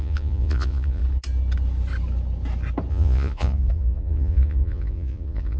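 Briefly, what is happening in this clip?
Toyota Carina driving, heard from inside the cabin: a steady, loud, low engine and road rumble.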